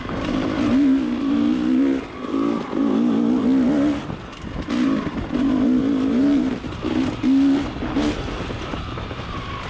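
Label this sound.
dirt bike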